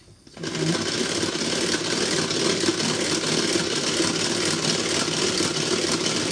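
Tupperware Speedy Chef 2 hand-cranked beater turned steadily, its gears and whisks whirring with a fast, even rattle as it whips cream for chantilly. It starts about half a second in, just after a sharp click.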